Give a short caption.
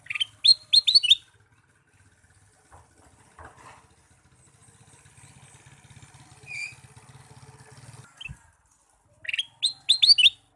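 Male kutilang emas (ruby-throated bulbul) singing.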